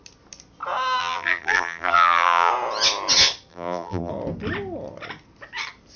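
Double yellow-headed Amazon parrot calling loudly while displaying: a run of calls, one long call falling in pitch about two seconds in, then lower calls.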